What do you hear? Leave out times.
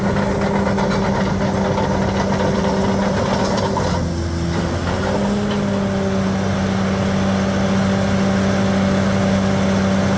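Caterpillar D6R Series 3 crawler dozer's diesel engine running at a steady high speed as the machine drives.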